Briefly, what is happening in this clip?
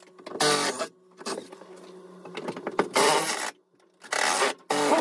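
Cordless power tool working on timber stud work to take it out.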